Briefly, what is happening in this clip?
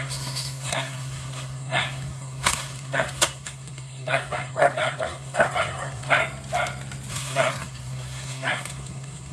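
Dog barking repeatedly, in bursts of quick, sharp barks with pauses between, over a steady low hum.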